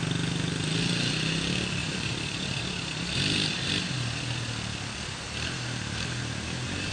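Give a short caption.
Dirt bike engine heard from a distance, its pitch rising and falling over and over as it accelerates and shifts.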